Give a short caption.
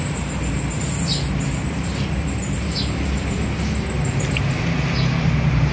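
Outdoor ambience: a steady low rumble.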